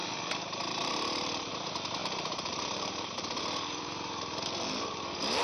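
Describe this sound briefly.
Small trail bike engine, the Honda XR100's four-stroke single, running loud and steady off-road.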